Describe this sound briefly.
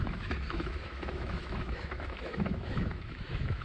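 Mountain bike riding a rough dirt singletrack: tyres rumbling over the ground, with the bike clattering and knocking over bumps, and wind buffeting the camera's microphone.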